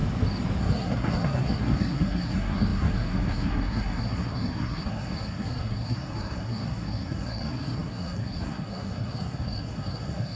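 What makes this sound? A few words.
cricket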